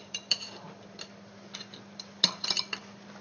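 Scattered light clicks and taps of a screw and cordless screwdriver against a plastic camera back box as the next screw is set in place, with a small cluster of clicks near the end. A faint steady hum runs underneath.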